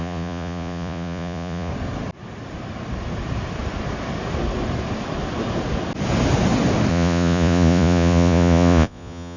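Ocean surf washing over a rocky shore: a steady rush of noise that shifts level in abrupt steps. It is loudest from about five and a half seconds in, then drops suddenly near the end.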